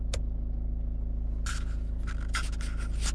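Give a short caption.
Car engine idling, a steady low hum heard inside the cabin.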